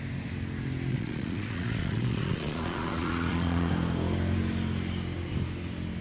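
A motor vehicle engine passing by. It grows louder to a peak a little after the middle, then fades.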